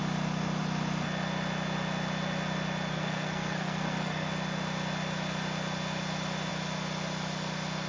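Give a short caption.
Briggs & Stratton Vanguard 18 HP V-twin engine on a 5000-watt portable generator running steadily at its governed speed, with a few abrupt shifts in tone. It has been left running to burn off its fuel, and the earlier smoke from gas in the wrong places has stopped.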